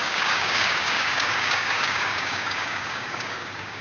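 A congregation applauding, the clapping fading away over a few seconds.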